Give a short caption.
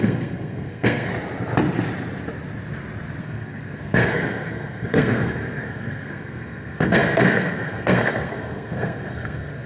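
New Year fireworks going off: a dozen or more sharp bangs at uneven intervals, some in quick pairs, each dying away in a trailing echo.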